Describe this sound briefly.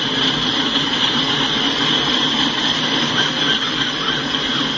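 Freight train cars rolling past on steel rails: a steady wheel-and-rail rumble and rush, with a continuous high squeal from the wheels.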